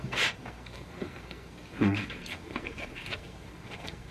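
Close-miked chewing of pizza, with wet mouth clicks and small crackles, while pizza is picked at in a cardboard pizza box. A short crisp noise comes just after the start and a brief low mouth sound about two seconds in.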